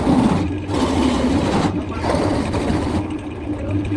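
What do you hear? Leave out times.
Electric wood lathe running with a steady motor hum while a hand-held turning tool cuts into the spinning wood, making rough scraping noise that swells and eases as the tool is worked.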